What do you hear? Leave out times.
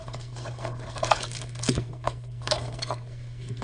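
Trading-card box packaging being opened by hand, crinkling and tearing in irregular crackles and snaps over a steady low hum.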